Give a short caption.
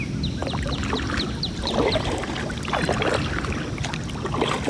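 Kayak paddle dipping and pulling through calm water, with irregular splashes and drips, over a low steady rumble.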